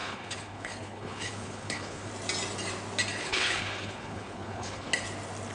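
Metal spoon stirring and scraping in a stainless-steel saucepan as margarine melts in it, a few soft scrapes.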